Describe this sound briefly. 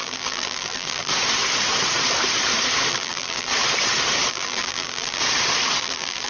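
Steady rush of flowing water.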